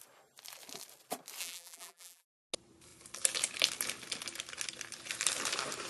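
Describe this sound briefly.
Hand-squeezed slime crackling and popping. First, fingers pressing a clear slime with beads mixed in give scattered sharp pops and clicks.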